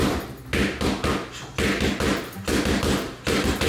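Boxing gloves striking focus mitts in a rapid run of punches: about ten sharp smacks, many in quick one-two pairs.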